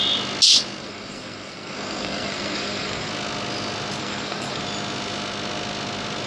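Steady low electrical hum. It opens with a short high-pitched tone, and a brief sharp burst of noise comes just under a second in.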